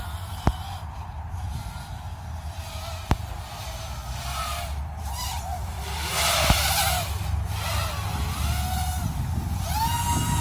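The electric motor of a radio-controlled aircraft in flight, whining with a pitch that rises and falls as the throttle changes, then holding a steady higher whine near the end. Wind buffets the microphone with a low rumble, and there are a few sharp clicks.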